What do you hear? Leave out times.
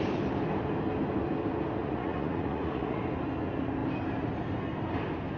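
65-series diesel locomotive running light and moving away, its engine drone steady and slowly fading.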